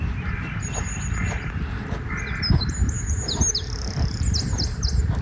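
Wild birds chirping: short high notes and quick downward-sweeping calls, busiest in the middle, over a steady low outdoor rumble.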